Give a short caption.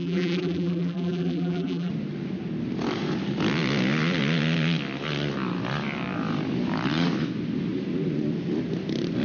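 Several racing ATV engines revving at once, their pitches rising and falling over one another as the quads accelerate and shift around a motocross track.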